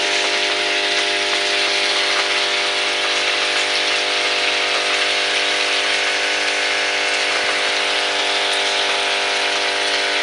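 Sliced potatoes frying in oil in a steel pan on a gas stove: a steady, even sizzle, with a faint steady hum of several tones underneath.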